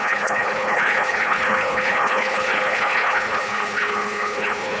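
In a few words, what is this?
pressure washer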